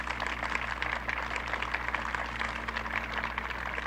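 Audience applauding: a dense, even patter of many hands clapping, over a steady low hum from the old recording.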